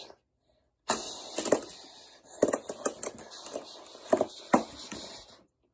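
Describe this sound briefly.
A wooden toy block knocking against translucent plastic magnetic building tiles, which clatter as they shift and fall.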